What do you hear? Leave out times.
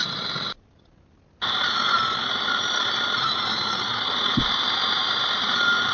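Power saw running as it cuts plywood panels, a steady high whine with some scraping and rattling.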